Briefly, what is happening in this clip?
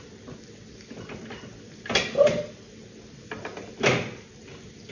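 Knocks, clunks and rattles of containers being moved around on pantry shelves, in separate short strokes.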